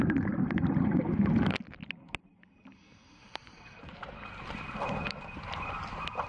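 Scuba diver's exhaled bubbles heard underwater through the camera housing: a loud, low bubbling rush with scattered clicks that stops suddenly a little under two seconds in, leaving faint water noise and small clicks that slowly build again.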